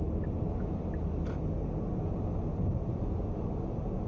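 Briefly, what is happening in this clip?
Car travelling at highway speed: a steady, even drone of tyre and road noise with engine hum.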